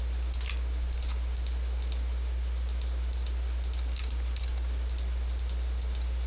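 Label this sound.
mouse and keyboard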